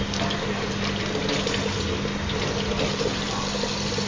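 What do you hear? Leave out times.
Kitchen faucet running steadily into a stainless steel sink as crappie fillets are rinsed by hand under the stream, with a steady low hum underneath.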